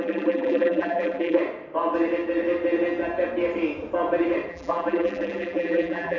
Drumshanbo, Co. Leitrim, Ireland - The Sunken Hum Broadcast 75 - The Meditative Sounds of The Drumshanbo Cattle Mart - 16 March 2013
Took a stroll down to the ole' evening cattle mart in Drumshanbo. The auctioneers voice is like a meditative chant or a call to pray. I had never been to the mart before and soon noticed I was the only gal in the building (until the very end when a very well dressed nine year old mini-farmer came in with her dad).
We sat and watched this fella auctioning cattle for about an hour and he didn't stop going once. The whole time he does his chant his leg beats up and down to the rhythm of his voice. Eventually I felt like getting up and doing a little dance. But I constrained myself.
Recorded with a Zoom H4